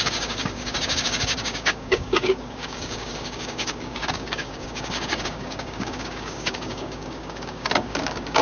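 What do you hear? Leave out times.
Paintbrush stroking black paint onto a metal attachment plate: an irregular scratchy swishing that comes and goes with each stroke, with scattered small clicks and knocks.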